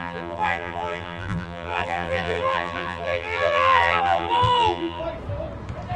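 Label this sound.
shouting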